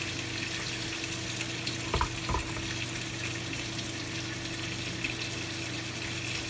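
Cassava flour being worked through a metal mesh sieve, a soft steady hiss, over a low steady hum. Two light knocks come about two and two and a half seconds in, typical of the sieve tapping against the dish.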